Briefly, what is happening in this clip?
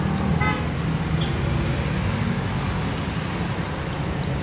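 Steady low rumble of road traffic with vehicle engines running, broken by a few short ringing clinks of a ladle against a ceramic bowl and an aluminium pot.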